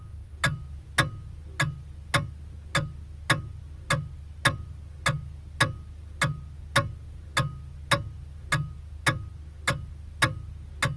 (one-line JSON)
{"title": "Meadow Way, Didcot, UK - pendulum wall clock ...", "date": "2021-05-07 06:00:00", "description": "pendulum wall clock ... olympus ls 14 integral mics ... inside the casing with the door shut ... the clock is possibly 100+ years old ... recorded on possibly my last visit to the house ...", "latitude": "51.60", "longitude": "-1.26", "altitude": "74", "timezone": "Europe/London"}